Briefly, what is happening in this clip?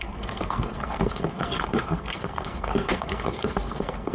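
Eating at close range: chewing and mouth sounds mixed with a metal spoon clinking and scraping on ceramic plates, many short sharp clicks throughout.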